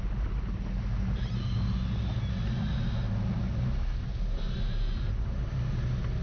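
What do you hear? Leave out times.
A sportfishing boat's inboard engines running under load, a loud steady low rumble, while the boat backs down on a hooked blue marlin and churns white water at the stern.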